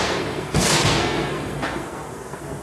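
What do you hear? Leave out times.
New Year's Eve fireworks and firecrackers going off.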